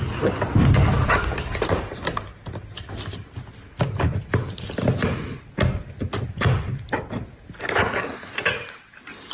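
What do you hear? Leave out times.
Scattered light metal clicks and knocks at irregular intervals from a piston wrist-pin clip installation tool being handled and worked while seating a retaining clip.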